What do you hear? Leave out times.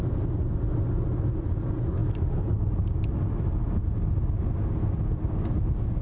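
Steady engine and tyre noise of a car cruising at highway speed, heard from inside the cabin.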